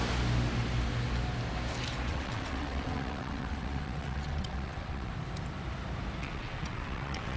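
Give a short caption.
Road traffic on the street beside the stall.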